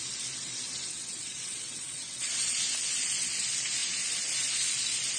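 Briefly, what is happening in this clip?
Flour-dredged chicken thighs and drumsticks sizzling steadily in clarified butter in a skillet, browning skin side down as the fat renders out of the skin.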